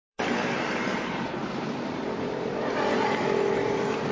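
Golden Dragon XML6103 coach bus's diesel engine running close by amid road traffic, a steady noise, with a steady hum joining about three seconds in as the bus is boarded.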